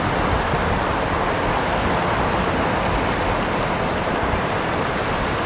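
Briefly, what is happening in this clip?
Beehive's Indicator Geyser erupting: its jet of water and steam makes a steady, even rushing splash.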